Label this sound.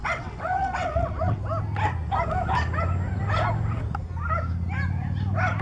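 dog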